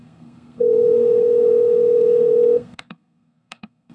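Telephone line during an outgoing call: one steady ringing tone about two seconds long, then two pairs of sharp clicks on the line over a faint hiss and hum.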